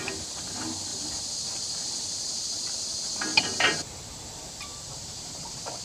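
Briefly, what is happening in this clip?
Metal clinks and a ringing clank as pipe wrenches grip and turn an iron tee fitting on a gas pipe.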